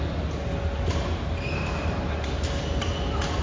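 Badminton rally: sharp pops of rackets striking a shuttlecock several times in quick succession, over a steady low rumble.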